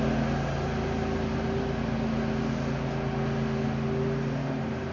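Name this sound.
lawn mower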